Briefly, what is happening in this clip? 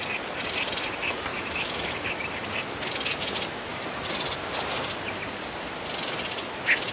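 Swamp-side insects.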